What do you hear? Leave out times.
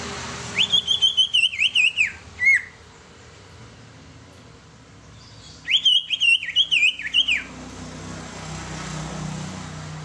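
Male cucak ijo (green leafbird) singing.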